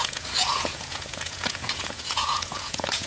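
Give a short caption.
Irregular sharp crackles and clicks throughout: a small wood fire crackling under a clay pan, with bamboo chopsticks tapping and scraping against the pan while lifting out fried eggs.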